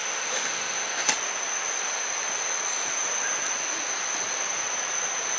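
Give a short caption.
Forest insects droning: one steady high-pitched whine over an even hiss.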